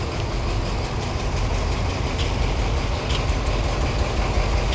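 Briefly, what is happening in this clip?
Passenger train rolling by at close range with a steady low rumble.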